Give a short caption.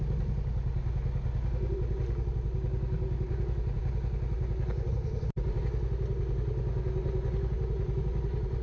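Suzuki SV650S's V-twin engine running at a steady cruise, picked up from the tank with heavy wind rumble.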